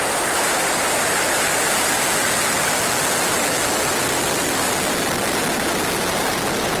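Soyuz rocket's engines firing at liftoff: a loud, steady rushing noise.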